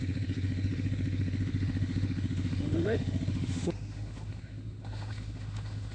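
A small engine running at a steady speed with an even, rapid firing beat, which breaks off with a click about three and a half seconds in, leaving a quieter background. A short rising call sounds just before the break.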